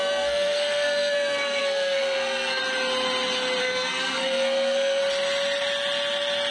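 Electric motor of a disc sander running without load: a steady whine that drifts slightly up and down in pitch over a hiss.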